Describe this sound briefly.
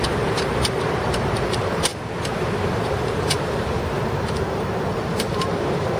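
Diesel road-paving machinery, an asphalt paver and trucks, running steadily, with scattered sharp clicks over the engine noise.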